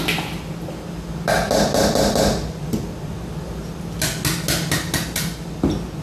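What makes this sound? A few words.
food chopper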